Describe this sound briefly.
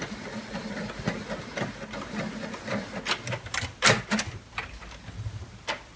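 Home printer working.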